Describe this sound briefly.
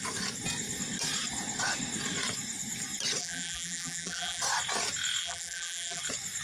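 Steel ladle stirring, scraping and knocking against a steel kadai as diced potatoes and shrimp fry in curry masala, with sizzling.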